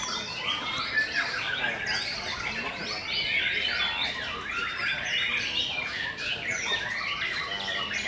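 Many caged canaries singing at once in competition, a dense chorus of overlapping trills, warbles and rising and falling notes with no break.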